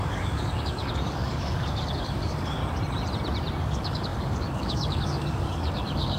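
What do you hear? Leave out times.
Several songbirds chirping, trilling and whistling on and off, over a faint steady low background noise.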